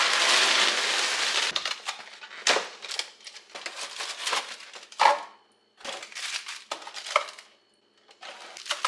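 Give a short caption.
Kitchen clatter of groceries being put away: an irregular string of knocks and clinks as items and containers are set down, with packaging rustling.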